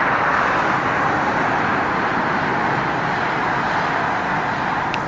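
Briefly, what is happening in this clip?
Distant jet engine noise from a Boeing 777-224(ER) on final approach with its landing gear down.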